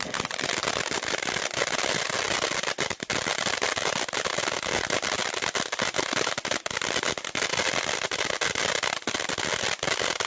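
Winda Snow Cone fountain firework spraying sparks: a steady, dense hiss full of rapid crackling, starting abruptly just after the start.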